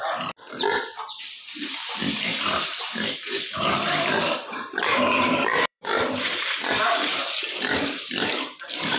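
Piglets grunting as they crowd a trough and eat wetted feed.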